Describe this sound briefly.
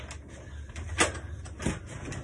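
Scattered knocks and clicks of things being handled and moved about, over a low steady hum.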